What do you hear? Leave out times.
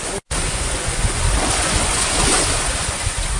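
Wind buffeting the microphone over the wash of small waves in shallow sea.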